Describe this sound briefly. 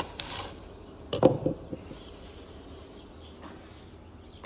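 Fresh herbs handled on a wooden cutting board: leaves rustling, short knocks on the board.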